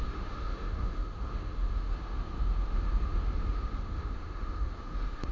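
Bajaj Pulsar motorcycle cruising on a highway: a steady engine and road rumble mixed with wind on the microphone. A brief click near the end.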